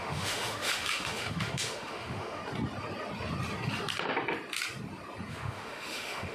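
Hands handling thin disposable plastic cups and tufts of dry jute fibre: rustling, with a few sharp plastic clicks and crinkles as cups are picked up and set down.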